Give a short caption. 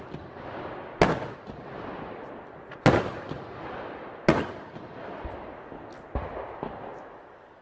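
Large professional fireworks display.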